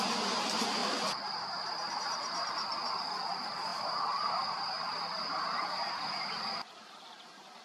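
A steady, high-pitched, insect-like trill over outdoor background noise, cutting off suddenly about six and a half seconds in.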